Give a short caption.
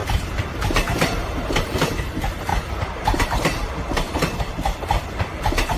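Diesel-hydraulic locomotive approaching and passing with its engine running.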